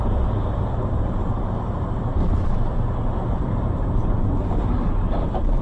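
A car driving: steady, loud, low rumble of engine and road noise.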